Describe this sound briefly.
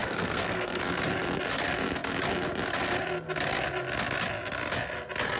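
Tuned car engine held on a two-step launch limiter, letting off rapid, evenly spaced pops.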